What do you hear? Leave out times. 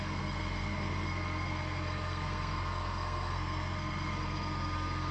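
Tractor engine idling steadily, heard from the seat.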